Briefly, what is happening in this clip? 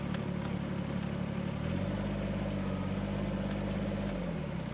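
Kubota BX24 compact tractor's diesel engine running at a steady speed while its front loader is worked.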